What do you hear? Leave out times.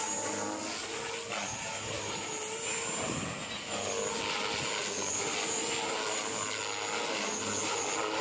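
JR Forza 450 radio-controlled helicopter in flight: a steady motor and rotor whine whose pitch rises and falls again and again as it hovers and manoeuvres.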